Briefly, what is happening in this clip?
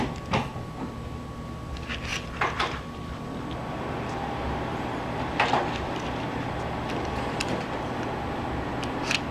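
Scattered light taps and clicks of a small die-cast stock car model being turned by hand on a wooden floor, over a steady background hum and hiss.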